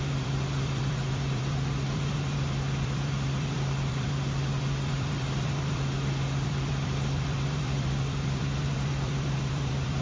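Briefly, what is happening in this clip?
Robinson R44 helicopter in cruise flight, heard from inside the cabin: a loud, steady drone of engine and rotors with a constant low hum.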